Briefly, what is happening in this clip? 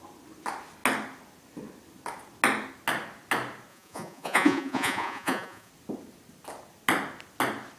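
Ping-pong balls being served.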